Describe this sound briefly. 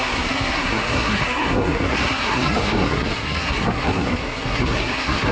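Wind buffeting the microphone while a mountain bike rolls over a rough dirt trail, with a low rumble from the tyres and scattered rattles and knocks from the bike.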